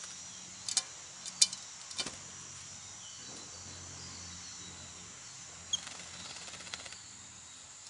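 Yellow-billed babbler bathing in a basin of water, splashing and shaking its wings: a quick burst of splashes at the start, then a few single splashes over the next three seconds. Later a short high bird chirp comes twice.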